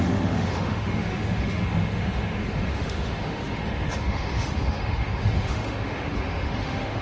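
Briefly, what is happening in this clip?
Steady city street traffic noise with a low, uneven wind rumble on the microphone.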